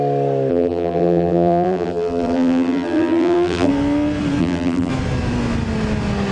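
Yamaha R6 sport bike's inline-four engine pulling away, its pitch rising for about four seconds. An upshift drops the note suddenly just before halfway, and then the note falls slowly as the bike rolls off the throttle.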